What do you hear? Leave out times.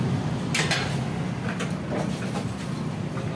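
Steady low engine rumble.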